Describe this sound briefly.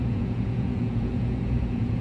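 Steady low machine hum of fan-type room equipment, with a few faint light clicks.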